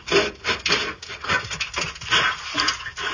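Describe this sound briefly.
Irregular rubbing and scraping on the thin aluminium skin of a kitplane aileron as it is handled and pressed against its ribs during Cleco fit-up.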